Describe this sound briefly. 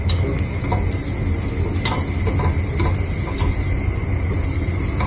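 A silicone whisk stirring tomato and pepper paste into a toasted flour-and-oil roux in a stainless steel pot, over a steady low sizzle. The whisk taps lightly against the pot now and then.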